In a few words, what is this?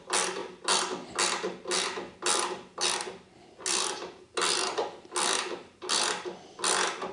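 ratchet wrench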